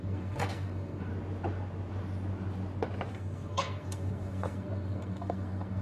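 Metal palette knife clicking and scraping against a stainless steel cake frame while spreading buttercream: about six sharp clicks, roughly one a second, the loudest about three and a half seconds in. A steady low electrical hum runs underneath.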